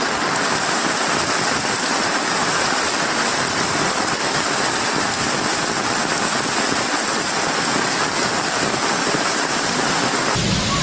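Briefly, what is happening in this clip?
Heavy rain and rushing floodwater, a steady hiss.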